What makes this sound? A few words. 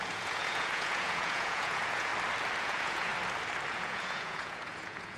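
audience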